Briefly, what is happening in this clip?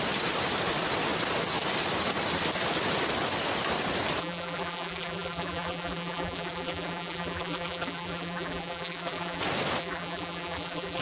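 Hot oil sizzling steadily as a South Indian tempering of mustard seeds, fennel seeds, dry red chillies and curry leaves fries in a stainless steel pan, with an occasional faint crackle.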